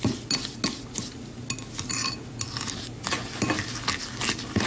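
A metal fork stirring and mashing softened butter and sugar in a ceramic bowl, the tines clinking against the bowl in irregular taps, a few each second.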